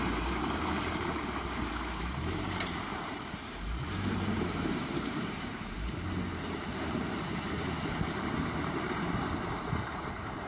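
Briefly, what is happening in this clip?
2014 Jeep Grand Cherokee WK2 driving through mud and standing water, its engine running and tyres churning and splashing.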